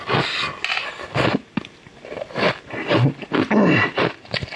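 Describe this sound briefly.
Repeated crisp crunching as hard purple crystal candy is bitten off a slab and chewed, many sharp cracking bites in quick succession.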